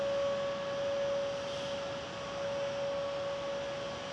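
A single steady tone, held at one pitch without rising or falling, over an even hiss of wind-like noise.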